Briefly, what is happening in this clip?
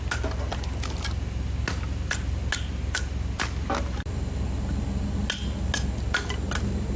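Batoning kindling.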